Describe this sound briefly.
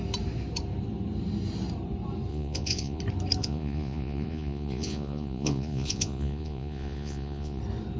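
Small metal parts clicking and clinking as they are worked by hand off the gearbox shaft of a split KX85 crankcase: scattered sharp clicks.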